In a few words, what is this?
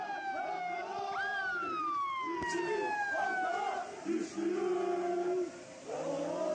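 police siren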